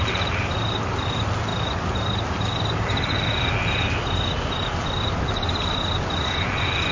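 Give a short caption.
Steady heavy rain falling on trees and grass.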